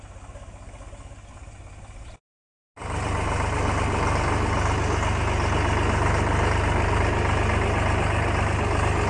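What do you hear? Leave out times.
Eicher 485 tractor's three-cylinder diesel engine running steadily while towing a tine cultivator.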